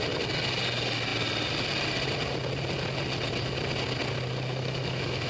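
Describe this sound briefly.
Wilroc race car's engine running steadily at low revs, heard from inside the open cockpit as the car rolls slowly, its pitch rising and falling a little now and then.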